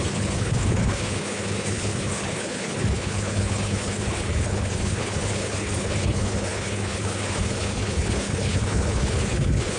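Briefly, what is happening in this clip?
A steady hiss of splashing, falling water over a steady low electrical hum, typical of a fish tank's pump and filter return, with a few dull low knocks.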